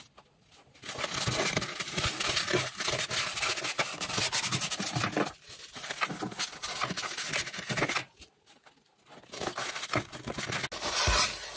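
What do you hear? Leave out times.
Dry paper napkin rubbing and scraping over the bottom of a Jack H2 industrial sewing machine's oil pan, wiping out the last of the drained oil.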